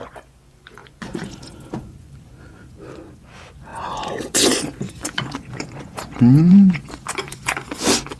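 Close-miked eating sounds: swallowing juice from a bottle, then a big spoonful of curry rice taken in and chewed with wet mouth clicks and smacks. A short hummed "mm" comes a little past the middle.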